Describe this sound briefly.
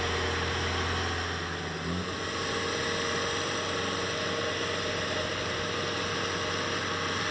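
Kubota DC-70 combine harvester's diesel engine running steadily as the machine travels on its tracks, a steady engine hum under broad mechanical noise.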